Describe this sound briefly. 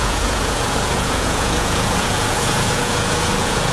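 Eurocopter EC135 twin-turbine rescue helicopter running on the ground with its main rotor turning, building power for take-off. A steady, loud turbine and rotor noise.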